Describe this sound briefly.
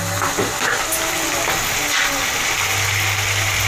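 Curry masala sizzling in hot oil in a kadhai.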